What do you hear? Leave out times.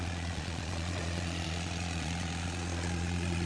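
Toyota Hilux pickup's engine pulling steadily in low gear as the truck crawls up a dirt slope.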